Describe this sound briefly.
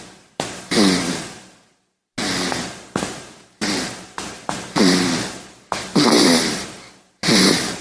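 A baby snoring in short breaths, each with a brief falling tone that fades quickly.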